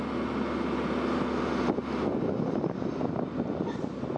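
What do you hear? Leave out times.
A heavy rotator wrecker's diesel engine running steadily under load, powering the boom hydraulics while the boom holds a forklift on its winch lines.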